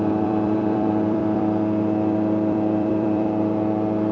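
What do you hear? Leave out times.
CGS Hawk ultralight's engine and pusher propeller running at steady cruise power, heard from the cockpit as a constant drone holding one even pitch throughout.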